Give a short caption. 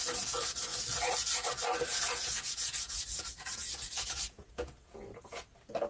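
Quick, repeated scrubbing strokes on the cabinet of a 1940s Motorola table radio as it is cleaned by hand with cleaner.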